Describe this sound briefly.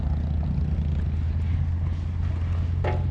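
A heavy diesel construction machine runs steadily, with frequent sharp clanks and knocks as it works gravel and rock.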